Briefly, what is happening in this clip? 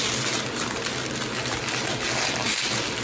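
Trading-card pack wrappers crinkling and cards being handled, with a few sharp crackles over a low steady hum.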